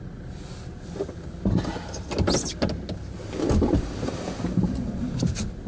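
Rustling, knocks and clicks inside a car as the occupants shift in their seats and reach around, over a steady low hum. The sounds come at irregular intervals, the loudest about one and a half seconds in.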